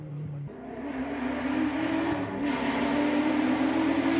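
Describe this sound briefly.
Hill-climb race car engines running hard at high revs up the course.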